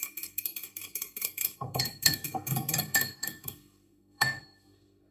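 Metal spoon stirring a honey vinaigrette in a small ceramic bowl, clinking rapidly against the bowl's sides for about four seconds, with one more clink a moment later.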